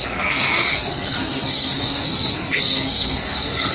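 Crickets chirping faintly, short high chirps repeating about three times a second, with a small click at the very start.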